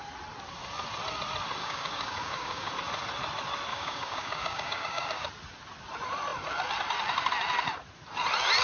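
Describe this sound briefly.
Electric motor and gear drivetrain of a scale RC rock crawler whining while driving through muddy water, the whine rising and falling in pitch with the throttle.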